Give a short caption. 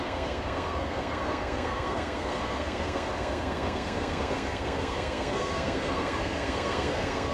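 Union Pacific tie train rolling by on the rails, its rumble and wheel noise growing steadily louder.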